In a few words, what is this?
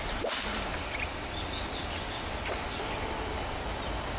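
fishing rod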